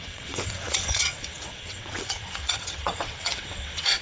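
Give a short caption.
Spoons and shellfish shells clinking against ceramic bowls and plates as two people eat: scattered, irregular sharp clicks over a steady low hum.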